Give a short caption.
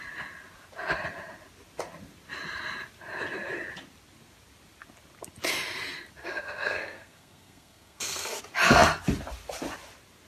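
A woman's frightened, ragged breathing: sharp gasping breaths and short high-pitched whimpers, coming in irregular bursts.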